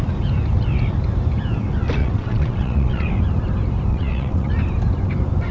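Birds chirping, many short rising and falling calls in quick succession, over a steady low rumble. There are a couple of sharp clicks about one and a half seconds in and near the end.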